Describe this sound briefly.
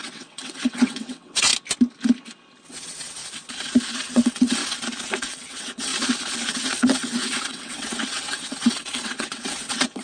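Paper and aluminium foil being handled and wrapped around small containers.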